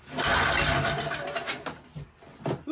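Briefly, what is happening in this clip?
Ski-Doo Formula MX's Rotax two-cylinder two-stroke engine being pull-started by hand.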